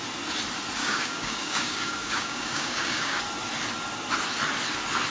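A 1987 Hoover Sensotronic S3360 cylinder vacuum cleaner runs with a steady high whine. Its small nozzle is drawn back and forth over a fabric sofa cushion, and the suction hiss surges and eases with each stroke.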